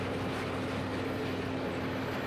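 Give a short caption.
Freight train passing close by.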